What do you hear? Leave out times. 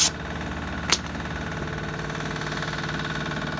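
A truck engine idling steadily, with short bursts from a pneumatic impact wrench working the wheel's lug nuts.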